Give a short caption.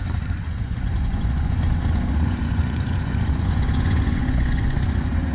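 Motorcycle engines idling with a steady low rumble.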